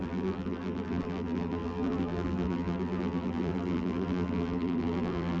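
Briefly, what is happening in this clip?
Trophy truck engine running at high, nearly steady revs at speed on a dirt road.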